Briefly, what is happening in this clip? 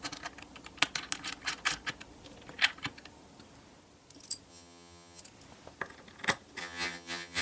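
A hex key turning a bolt in a slotted metal stop plate on a wooden knife-sharpening jig.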